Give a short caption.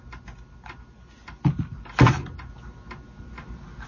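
Light, scattered clicks and taps of small candle-making items being handled on a tabletop: glass jar, metal tins, paper cups and a glue gun.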